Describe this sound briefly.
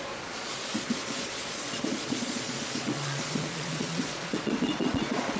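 A rag wiping a new brake rotor to clean off its oily warehouse coating.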